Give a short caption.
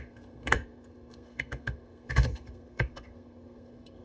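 Irregular small plastic clicks and taps as fingers and fingernails handle an HO-scale model locomotive's plastic chassis and coupler, a few at a time with short gaps.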